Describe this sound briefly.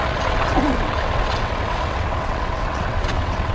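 Vintage tractor engine running steadily under load as it pulls a mounted plough, a low rumble with a steady whine above it.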